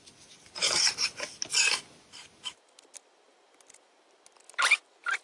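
Mechanical pencil scratching short marking lines onto the wood of a miniature door frame along a small try square: a cluster of quick strokes about a second in, and a few more near the end.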